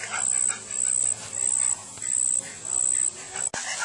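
An elderly dog whimpering faintly, against a high-pitched chirp pulsing a little under twice a second that stops abruptly near the end.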